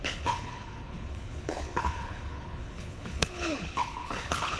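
Paddles striking a plastic pickleball in a rally: a series of sharp, hollow pocks about a second apart, ringing in a large indoor hall. The loudest crack comes about three and a half seconds in and is followed by a short falling squeak.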